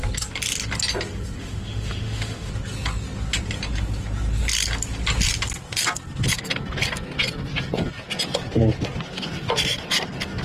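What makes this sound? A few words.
ratchet wrench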